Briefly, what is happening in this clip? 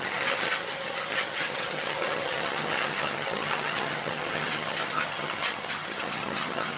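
Freight train of open wagons running through behind an electric locomotive: a steady rumble of wheels on rail with a rapid clickety-clack over the rail joints.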